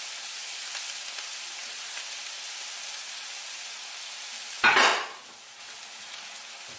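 Pork medallions and pineapple teriyaki glaze sizzling steadily in a skillet, with a short louder sound about four and a half seconds in, after which the sizzle is a little quieter.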